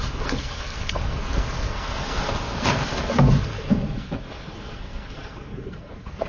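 Water washing along a sailboat's hull under sail, with wind buffeting the microphone. A few sharp knocks come through, the loudest about halfway through.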